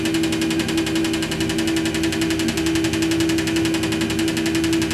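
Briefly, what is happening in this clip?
Fuel injector test bench running an engine idle simulation, six injectors pulsing into measuring cylinders.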